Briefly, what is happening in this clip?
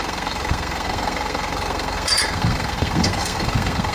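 Vehicle engine idling steadily.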